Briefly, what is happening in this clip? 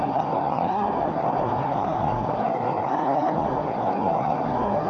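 Muddy floodwater rushing down a swollen river, a loud steady rush of churning water.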